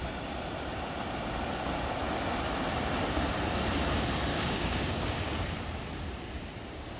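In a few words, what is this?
ocean waves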